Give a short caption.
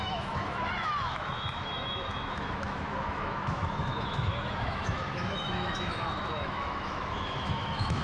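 Crowded volleyball hall: a steady din of many voices and player calls, with sharp smacks of volleyballs being hit and bounced on the courts, the loudest a few times through.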